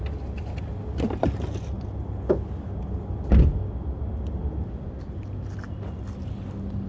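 A couple of light knocks, then one heavy thud about three seconds in, over a steady low hum.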